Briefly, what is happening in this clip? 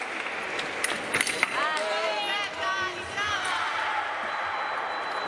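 Foil fencing bout: fencers' feet thudding on the piste with occasional knocks and blade clicks, under shouts and calls in a reverberant hall.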